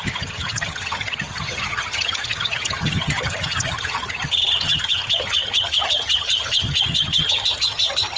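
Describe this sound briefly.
Songbird singing rapid, high trills of fast repeated notes: a few short phrases.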